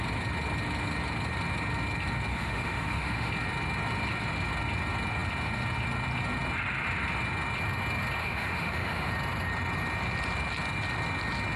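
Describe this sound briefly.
Freight train of covered grain hopper cars rolling slowly past, a steady low rumble with a couple of sharp knocks.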